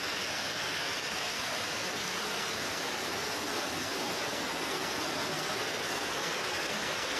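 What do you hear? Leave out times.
Heavy rain falling steadily on fish-pond water, a dense, even hiss of drops striking the surface.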